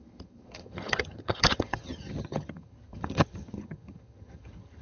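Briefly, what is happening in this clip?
Sped-up handling noises.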